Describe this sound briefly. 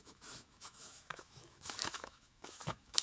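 A folded paper airplane of A5 copy paper rustling and crinkling as it is handled and its folds are pressed between the fingers. The rustles come irregularly, with a few short sharp crackles.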